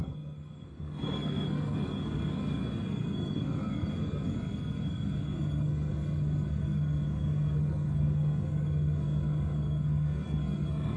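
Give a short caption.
Yak-42 airliner's turbofan engines running with a steady high whine and a low hum, heard from inside the cabin as the plane rolls slowly on the ground.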